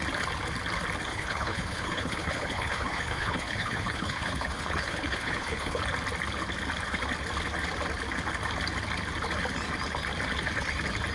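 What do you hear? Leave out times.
Water from a small garden-pond waterfall running steadily down the rocks into the pond.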